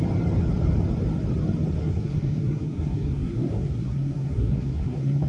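2022 BMW S1000RR's inline-four engine with an aftermarket M4 exhaust running at low revs: a deep, steady exhaust rumble with a low engine tone holding steady in the second half.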